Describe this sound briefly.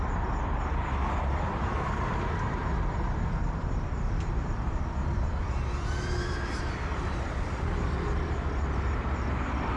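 Steady outdoor rumble like road traffic.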